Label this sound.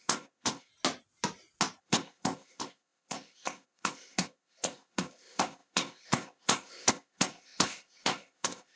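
reflex ball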